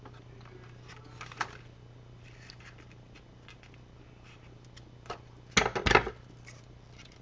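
Paper and craft tools handled on a tabletop: scattered light ticks and rustles, with a louder cluster of knocks and rattles about five and a half seconds in. A steady low electrical hum runs underneath.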